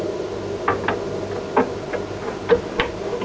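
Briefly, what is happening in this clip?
A dozen or so light, irregularly spaced clicks and taps on the sheet-metal case of a 3Com 4228G network switch as it is handled, each with a brief metallic ring, over a faint steady hum.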